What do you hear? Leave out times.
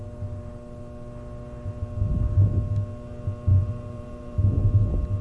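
Steady electrical hum in several stacked tones from fluorescent ceiling lights, under irregular low thumps.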